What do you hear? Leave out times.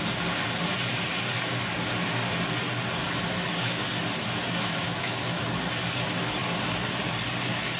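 Beef, kimchi and scallions sizzling as they are stir-fried in a steel wok over a gas flame, with a wooden spatula scraping and tossing them now and then. A steady low hum runs underneath.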